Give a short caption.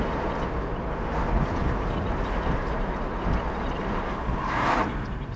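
Steady low cabin noise inside a minivan.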